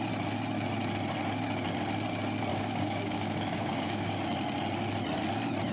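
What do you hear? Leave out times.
Supercharged engine of a two-wheel-drive pulling truck, running loud and steady at idle.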